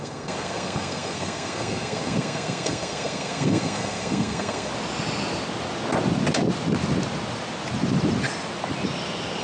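A person clambering out of the cramped rear seat of a two-door Fiat 500: shuffling and soft knocks against the seats and door frame, with two sharp clicks about six seconds in, over a steady background hiss.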